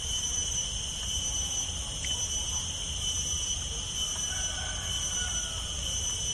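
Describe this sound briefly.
Steady high-pitched insect chorus, several constant shrill tones held without a break, over a low rumble.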